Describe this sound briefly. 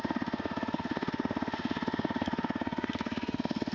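A 5 hp Briggs & Stratton single-cylinder lawnmower engine running on a homemade motorized bicycle.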